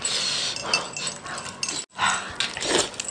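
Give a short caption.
A man eating curry and rice with his fingers, making three short, loud, wordless vocal sounds of enjoyment between quieter mouth and eating noises.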